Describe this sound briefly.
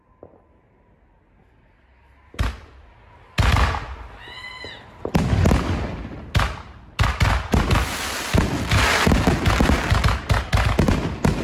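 Fireworks display firing: after a nearly quiet start, a dense barrage of sharp bangs and crackling bursts in quick succession.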